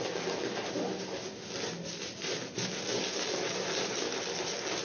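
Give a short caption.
Shaving brush working lather over a stubbled face and neck: a steady wet swishing of bristles through foam, with a fine crackle of bubbles.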